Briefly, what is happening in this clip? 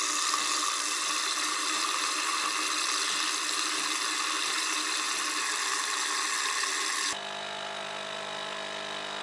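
Automatic espresso machine making a cappuccino: a loud steady hiss as its frother foams the milk.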